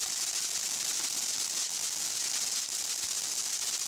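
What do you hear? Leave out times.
A small Jonathan's Fireworks 'Gala' selection-box firework spraying sparks with a loud, steady, crackling hiss.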